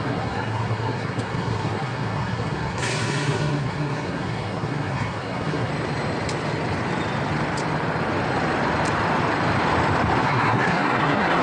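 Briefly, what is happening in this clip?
Steady city-street road traffic.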